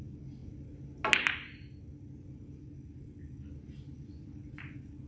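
A snooker shot: the cue tip strikes the cue ball about a second in, and a split second later the cue ball clicks sharply into an object ball. A fainter ball click follows a few seconds later, over a steady low hum.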